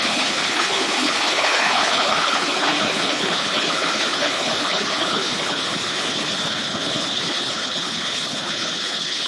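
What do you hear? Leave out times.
A steady, even hiss with a constant high-pitched band running through it.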